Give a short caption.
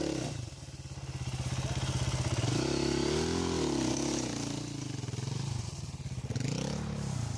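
Off-road dirt bike engine running close by, its revs rising and falling again and again as the throttle is opened and closed.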